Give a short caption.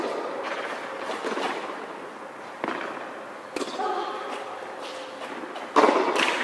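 A tennis rally on a hard court: five sharp pops of racket strikes and ball bounces, each trailing a long echo under the covered court's metal roof.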